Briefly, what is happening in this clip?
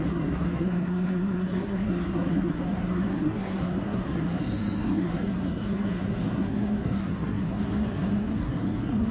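Vintage IRT Lo-V subway cars running through the station without stopping: a loud steady rumble of wheels on rail.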